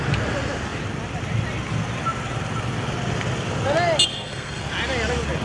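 Road traffic: motor scooter and motorcycle engines running past at low speed, a steady low rumble, with scattered voices and a short call about four seconds in.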